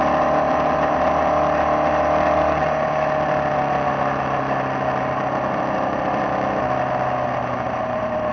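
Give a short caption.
Formula Vee race car's air-cooled Volkswagen flat-four engine running hard, heard from on board over steady wind rush.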